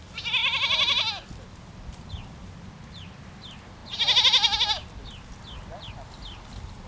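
Two loud, quavering bleats from a small mixed flock of goats and sheep: the first about half a second in, the second about halfway through, each lasting roughly a second.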